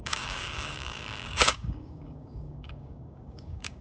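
A DeWalt brushless cordless drill/driver spins briefly with a thin whine as it works a screw through a bit extender, ending in a single sharp crack. There are a few faint ticks afterwards, and another sharp crack near the end.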